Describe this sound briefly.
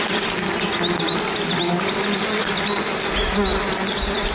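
A flying insect buzzing faintly, its drone wavering in pitch.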